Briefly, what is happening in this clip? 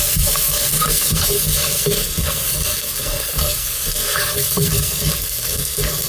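Diced red onions sizzling in melted butter in a granite-coated nonstick pot while a silicone spatula stirs them, with scattered light taps of the spatula against the pot.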